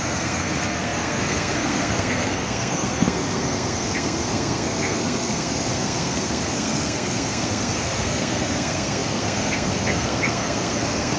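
Steady rush of rough surf breaking along the shore, mixed with wind. A few faint short chirps and one brief knock a little under three and a half seconds in.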